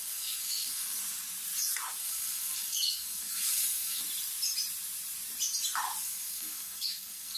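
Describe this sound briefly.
Marinated pork sizzling in hot oil in a wok as it is stirred, the metal spatula scraping against the pan over and over.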